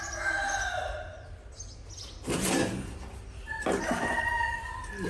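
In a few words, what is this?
crowing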